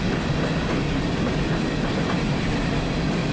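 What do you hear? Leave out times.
Empty coal cars of a CSX freight train rolling steadily past, a continuous rumble laced with rapid clicking and clatter from the wheels on the rails.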